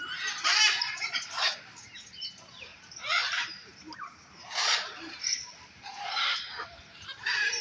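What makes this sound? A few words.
small birds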